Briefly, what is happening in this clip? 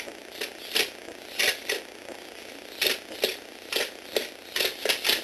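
Small Lego Technic walking robot clattering on a wooden floor.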